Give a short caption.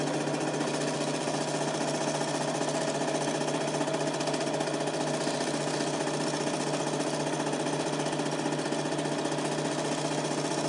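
Super 8 film projector running steadily: an even mechanical clatter from its motor and film transport, picked up in the room by a camcorder's microphone.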